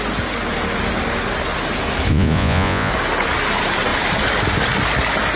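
Water running and splashing over the rocks of a built stone waterfall, a steady rush that grows a little louder and brighter from about halfway through. A brief low thump about two seconds in.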